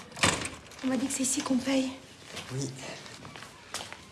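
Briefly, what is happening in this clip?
A choir of men chanting in unison.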